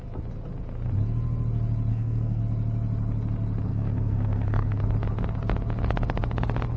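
Supercharged 719 cc Kubota D722 three-cylinder diesel in a Honda Insight, heard from inside the cabin: a steady low rumble that gets louder about half a second in as the car pulls away, with a rapid clatter building through the second half.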